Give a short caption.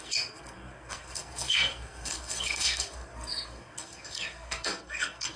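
Pet budgerigars chirping in short, scattered high calls, with brief rustling sounds in between.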